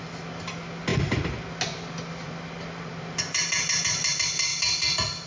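A knock about a second in, then a quick run of metallic clinks, about six a second for nearly two seconds: a stand mixer's wire whisk striking the stainless steel mixing bowl.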